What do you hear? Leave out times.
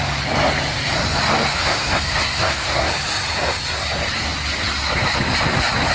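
High-pressure washer spraying water, a steady loud hiss.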